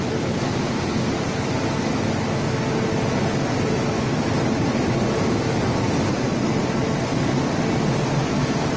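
Industrial wood chipper line running: a loud, steady machine noise with a faint even hum, not changing throughout.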